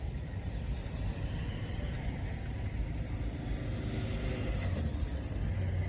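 Classic cars driving slowly past in a parade: a grey MGB GT's engine, then a Morris Minor Traveller's engine running at low revs, growing louder from about four seconds in as it passes close by.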